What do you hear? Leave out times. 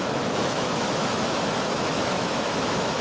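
Steady rush of falling water: a small waterfall splashing onto rocks.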